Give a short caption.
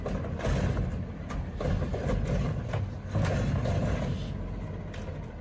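Front-loader garbage truck with a cart-grabbing can on its forks: the engine running and working the hydraulics, with a series of loud bangs and thuds from the arms and steel can as it lowers the can and comes up to grab the next cart.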